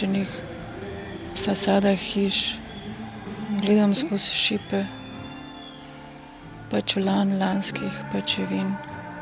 ex casino, Maribor - cafe salon
recorning of a live session with phone to radio aporee
saturday morning, spoken words, leaves of small red notebook
Maribor, Slovenia, 18 April 2015, ~11:00